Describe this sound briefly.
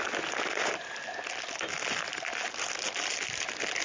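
Plastic MRE meal-bag packaging crinkling and rustling as the packets are pulled out and handled.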